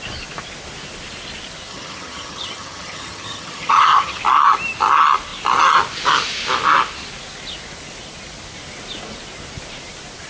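Purple heron giving a run of about six harsh calls, starting about three and a half seconds in, the last ones quieter. A nightingale sings faintly in the distance over a slightly hissy background.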